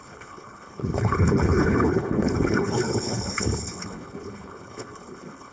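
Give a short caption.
Water bubbling and gurgling as heard by a submerged camera.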